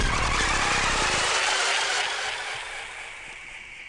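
Breakdown in a drum and bass track: the beat cuts out, leaving a noisy sustained sound with a thin steady high tone, fading away over about three seconds.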